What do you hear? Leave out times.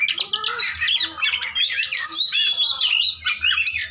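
Oriental magpie-robin singing a fast, nearly unbroken stream of varied whistled and chirped notes.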